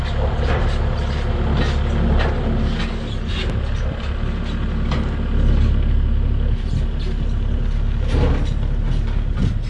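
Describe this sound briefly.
Kubota KX40 mini excavator's diesel engine running steadily as the machine tracks along with a load raised on its forks.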